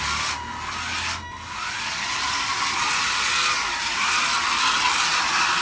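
Four small DC gear motors of a wheeled Arduino robot car whirring as it drives over the floor, with two brief drops about half a second and one and a half seconds in.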